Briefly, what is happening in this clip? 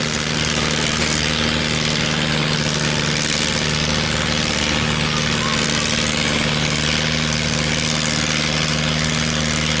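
Antique farm tractor engine running steadily at a constant speed with a deep, even note.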